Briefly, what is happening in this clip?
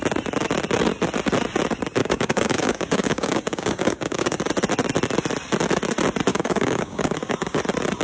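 Several heavy consumer firework cakes firing together in a continuous barrage: a dense, unbroken run of launch thumps, shell bursts and crackle with no let-up.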